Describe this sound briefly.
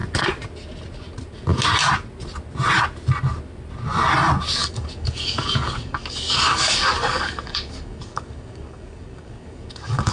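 A sheet of paper being folded by hand: intermittent rustling and crinkling, with fingers sliding along to press the folds into creases and a few sharper taps.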